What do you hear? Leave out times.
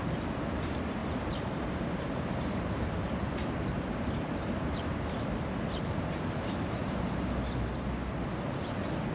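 Outdoor park ambience: a steady low rumble of distant city traffic, with many short, high chirps scattered irregularly throughout.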